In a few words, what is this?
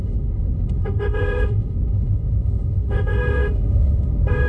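car horn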